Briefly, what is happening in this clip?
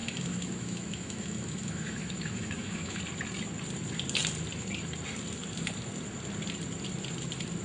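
Water running steadily from an outdoor tap and splashing on the ground below, with hands splashing water onto the face during ablution.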